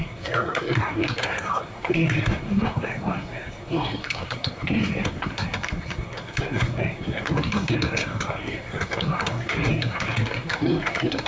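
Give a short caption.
Typing on a computer keyboard: a steady run of quick key clicks as a sentence is typed out.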